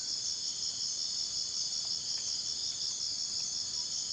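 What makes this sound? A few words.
rooster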